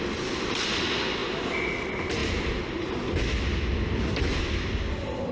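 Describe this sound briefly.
Ice hockey play at the net: skate blades scraping the ice under sharp stick-and-puck clacks.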